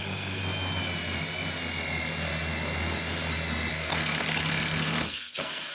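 Makita cordless impact driver boring into wood with a drill bit. The motor whine sags a little under load over a steady low hum, and it turns louder and harsher for about a second, about four seconds in. It stops, then runs again briefly under a lighter load.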